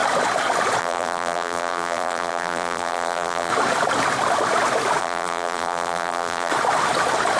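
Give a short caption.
Small mountain stream sliding down a rock slab and spilling into a pool: a steady babbling rush of water flecked with little splashes and bubbles.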